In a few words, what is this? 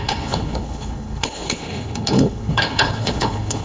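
torque wrench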